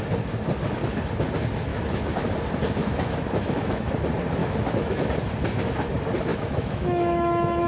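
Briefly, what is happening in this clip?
Running noise of an LHB passenger coach at speed: a steady rumble with wheel-on-rail clatter.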